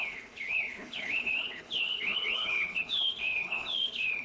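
A songbird singing a fast, unbroken string of short whistled notes, each sliding up or down in pitch.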